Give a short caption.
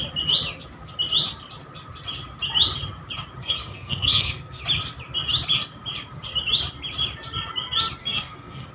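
Small birds chirping faintly: short, sharp high calls repeated in irregular runs.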